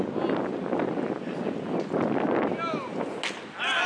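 Background chatter of players and onlookers calling out around a baseball field, with a light breeze on the microphone and one sharp clack about three and a half seconds in.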